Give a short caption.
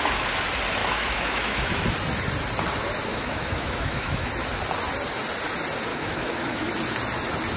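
Water from a sculpted stone wall fountain splashing steadily into its basin, an even, continuous sound of falling water.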